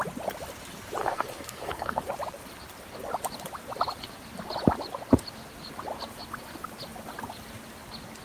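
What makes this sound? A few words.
water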